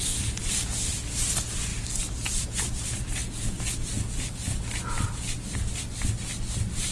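Hands rubbing over the body in soft-tissue massage, with quick repeated brushing strokes at about four or five a second.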